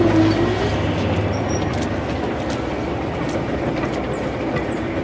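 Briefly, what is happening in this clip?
Tracked AAV7-type amphibious assault vehicles running, with a steady low engine drone and a whine that wavers in pitch.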